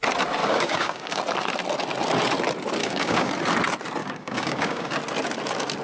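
Plastic sled loaded with ice-fishing gear dragged over crusty snow on the ice, heard close up as a loud continuous scraping crunch with a couple of brief lulls. It cuts off suddenly just before the end.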